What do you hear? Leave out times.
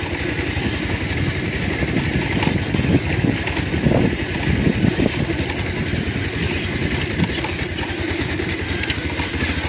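Motorcycle engine running steadily at low speed, heard from the rider's seat while riding along a rough dirt track.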